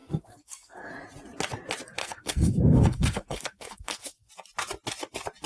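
A deck of tarot cards being handled and shuffled by hand: a quiet run of quick card clicks and flicks, with a heavier rustle of the cards about two and a half seconds in.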